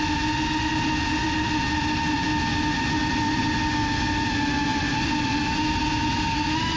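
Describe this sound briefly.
Brushless motors and propellers of a GEPRC Cinelog cinewhoop FPV drone in flight, heard from the GoPro on board: a steady, loud whine with a rushing, rumbling noise of air underneath.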